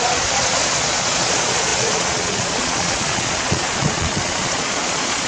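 Steady rushing of a stream of dark wastewater flowing across the sand into the sea, with faint voices underneath and a few soft low thumps about four seconds in.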